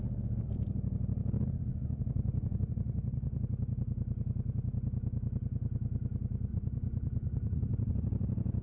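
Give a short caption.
Triumph Bobber's 1200 cc parallel-twin engine running at low revs in slow traffic, a steady low beat recorded raw from the bike.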